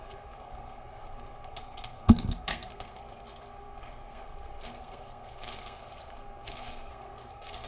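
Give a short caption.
Sterling silver wire being coiled by hand around square wires: faint scrapes and light metallic clinks.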